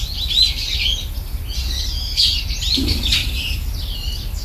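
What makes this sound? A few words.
sparrow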